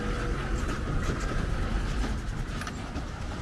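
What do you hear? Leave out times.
Diesel engines of Ashok Leyland lorries running in a low, steady rumble.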